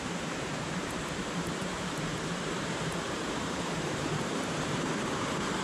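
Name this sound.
creek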